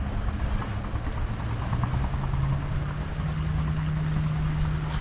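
An engine running steadily under a dense low rumble, its pitch climbing about two seconds in and then holding. A high chirping pulses about four times a second above it. All of it cuts off abruptly just before the end.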